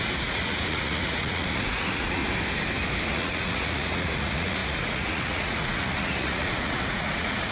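Steady rushing of a tall waterfall plunging into its pool, an even noise with no breaks.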